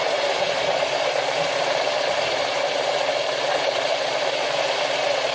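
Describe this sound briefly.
Electric blender motor running steadily as it blends eggs, garlic and oil into a thick mayonnaise.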